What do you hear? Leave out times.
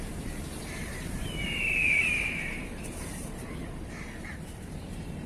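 Birds calling: a series of short, harsh calls.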